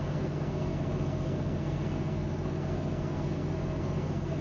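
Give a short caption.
Semi-truck diesel engine running at a steady speed, a constant low drone with an even rush of road noise over it and no change in pitch.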